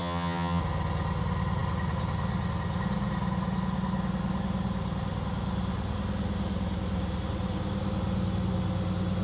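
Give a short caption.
Mercedes-AMG GT's twin-turbo V8 idling steadily, a low even drone.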